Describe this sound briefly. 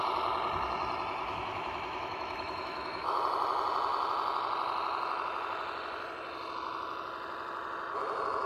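Radio-controlled model tractors, converted Bruder John Deere 7930 and New Holland models, running with a steady mechanical hum of many tones.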